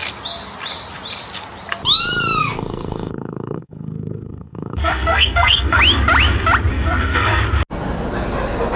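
Short animal-call clips spliced one after another: a run of quick high squeaks, a brief rising-and-falling call, then a faster run of squeaks over a low rumble. Each clip cuts off abruptly.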